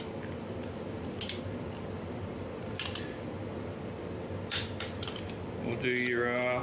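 Click-type torque wrench snapping off, one sharp click at a time, as each cylinder-head stud nut reaches 20 ft-lb on the first tightening pass. The clicks come every second or two, with a quick few together about four and a half seconds in.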